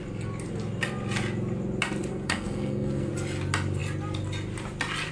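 Metal spoons and forks clinking and scraping against plastic plates in scattered clicks, over a steady low hum.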